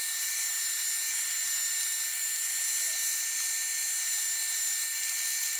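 Vacuum cleaner running steadily with a high whine as it sucks dust out of a tube radio's chassis.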